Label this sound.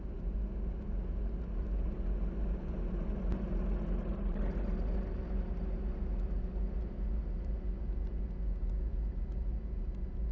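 rumbling noise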